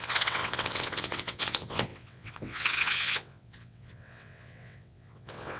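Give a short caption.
A deck of playing cards riffle-shuffled on a felt mat.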